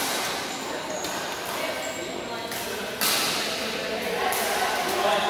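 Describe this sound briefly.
Badminton play in a large hall.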